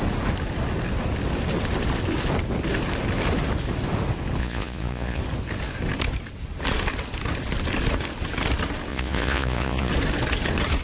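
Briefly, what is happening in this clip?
Wind buffeting the microphone and tyres rolling over leaf-covered dirt on a fast downhill e-mountain-bike descent, with constant clicks and rattles from the bike over the rough ground.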